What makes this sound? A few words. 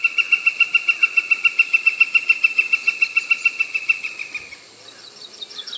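northern flicker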